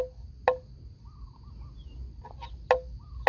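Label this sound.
animal bell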